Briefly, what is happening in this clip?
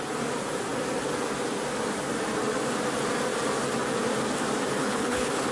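Many honeybees buzzing in flight around busy hive entrances: a steady, dense hum of wingbeats.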